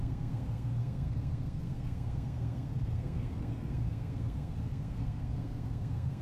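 A steady low rumble with no gunshots.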